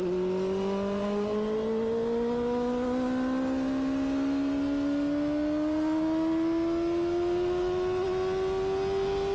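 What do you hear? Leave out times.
Kawasaki ZX-25R's 249 cc inline-four with an SC-Project exhaust, heard from the rider's seat: the revs drop as the bike slows, hold low with a few brief dips and blips.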